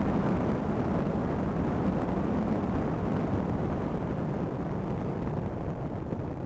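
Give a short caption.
Road and wind noise from a vehicle driving and picking up speed: a steady, loud rush with no clear engine note.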